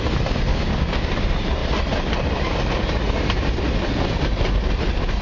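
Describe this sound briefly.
Freight train's boxcars rolling past on the near track: a steady rumble and clatter of steel wheels on the rails.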